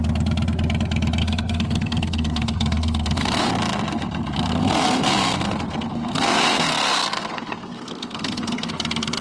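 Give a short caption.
2008 Harley-Davidson Dyna's Twin Cam V-twin idling steadily through aftermarket Python mufflers.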